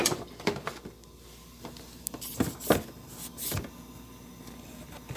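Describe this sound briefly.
Handling noise and kitchen clatter: a string of separate knocks and bumps as the phone is moved and set down facing a steel pot on a gas burner.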